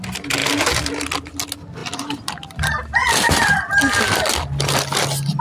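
A rooster crows once about halfway through, a held call that falls away at the end. Rustling and clattering noises come before it.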